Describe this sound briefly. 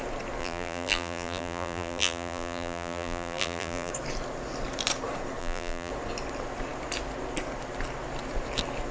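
A person biting into and chewing a chicken sandwich in a soft bread roll, close to the microphone: a steady run of many short mouth clicks, over a steady low hum.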